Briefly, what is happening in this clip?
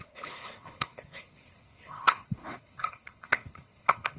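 Irregular small clicks, taps and brief rustles of a Yo-kai Watch toy, its plastic medals and clear plastic packaging being handled.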